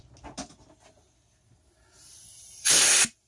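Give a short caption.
Compressed air blown through a turbocharger housing to clear out the last of the gunk.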